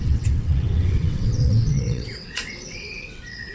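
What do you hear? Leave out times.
Birds chirping in the background, with small sharp clicks and taps from pliers and a screwdriver working the metal clips off an old lamp's back plate.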